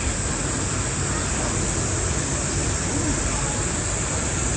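Steady, unbroken high-pitched drone of a summer insect chorus, with a low murmur of voices underneath.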